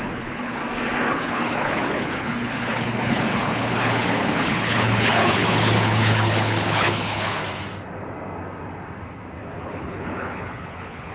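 Low-flying jet airliner passing over, its engine noise building to a peak about six seconds in. The upper part of the noise cuts off abruptly about eight seconds in, leaving a fainter rumble.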